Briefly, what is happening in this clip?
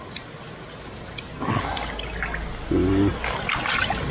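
Water poured over freshly caught trout as they are rinsed, splashing and trickling over the fish and hands.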